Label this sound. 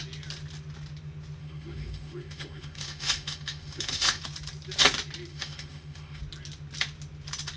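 card pack wrapper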